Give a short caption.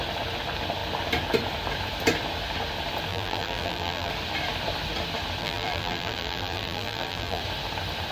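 Mandazi dough pieces deep-frying in hot oil in a metal pot: a steady sizzle and bubbling.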